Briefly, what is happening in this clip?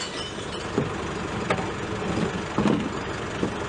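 Kerbside recycling lorry's engine idling steadily while plastic recycling boxes are emptied into its compartments.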